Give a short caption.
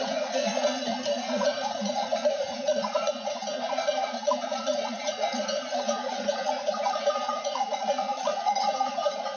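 Dozens of traditional Provençal sheep bells (platelles, piques, clavelas and redons) clanking and jangling continuously and densely as a large flock of sheep and goats walks past.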